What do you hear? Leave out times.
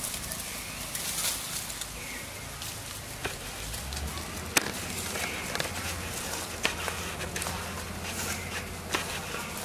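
Crinkling and crackling of a foil snack wrapper handled by a macaque.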